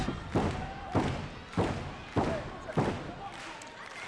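Arena crowd clapping together in a steady rhythm, about one clap every 0.6 seconds and fading slightly, with short shouts between the claps.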